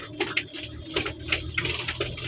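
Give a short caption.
Car driving on a gravel dirt track, heard from inside the cabin: a low engine hum under a constant crackle and rattle of stones under the tyres.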